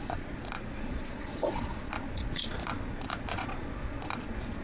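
Scattered single clicks from a computer keyboard and mouse: a few sharp keystrokes and clicks at irregular intervals over a steady low hum.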